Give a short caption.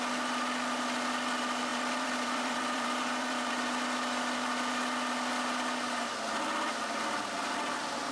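Tatra 813 8x8 truck's diesel engine running steadily with a strong, steady whine.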